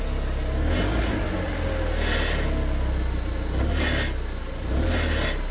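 Audi TT Mk1 engine running with a metallic rattle from the exhaust underneath, which swells in four short bursts about every one and a half seconds. The rattle comes from a loose catalytic converter heat shield whose rear bolts are missing.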